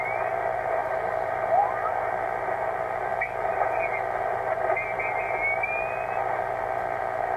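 Yaesu FT-450D HF receiver being tuned across the 80 m band on lower sideband: steady hiss and static with whistling tones that slide in pitch as the dial passes signals. A longer rising whistle comes about five seconds in.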